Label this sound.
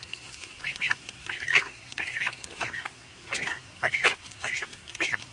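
duckling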